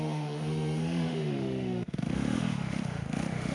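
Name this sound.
ATV engine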